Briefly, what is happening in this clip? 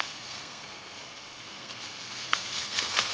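Plastic and paper bags crinkling as fish-fry breading is poured and shaken into a bag to coat fish.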